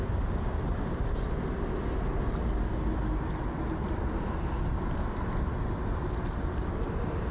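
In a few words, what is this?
traffic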